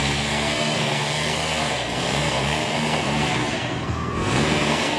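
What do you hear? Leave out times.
Quad (ATV) engines revving, the pitch rising and falling again and again as they accelerate and ease off on a muddy offroad track.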